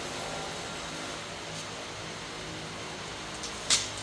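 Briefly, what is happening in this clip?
A wooden board being handled, knocking against hard surfaces.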